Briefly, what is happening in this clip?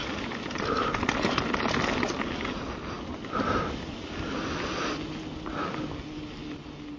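Mountain bike riding along a dirt trail: tyres rolling over the ground, with the bike rattling and knocking over bumps.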